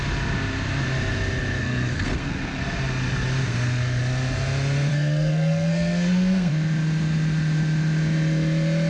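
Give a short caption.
BMW S1000RR's inline-four engine heard on board while riding.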